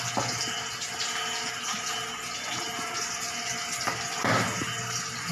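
Steady hissing kitchen background noise with a faint hum, a few small clicks, and one sharp knock about four seconds in.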